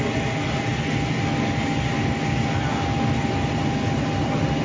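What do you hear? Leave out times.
Passenger train moving past the platform, with a heavy engine's steady low rumble and a steady high whine over it.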